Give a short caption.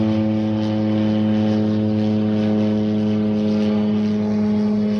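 Single-engine floatplane flying overhead, coming in to land. Its piston engine and propeller give a steady drone that holds one even pitch.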